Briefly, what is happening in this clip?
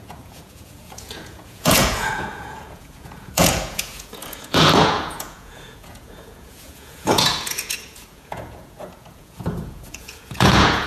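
Clicks and knocks of an exercise bike's resistance cable being worked loose and pulled out of the resistance motor: about five sharp, louder knocks spread through, among fainter clicks.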